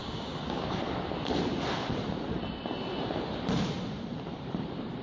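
Fireworks going off: a steady noisy din with several sharper bangs scattered through it, the loudest about three seconds in, easing off near the end.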